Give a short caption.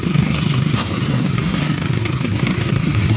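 Motorcycle engine running steadily while riding in dense traffic, mixed with road noise and the engines of the motorbikes and cars around it.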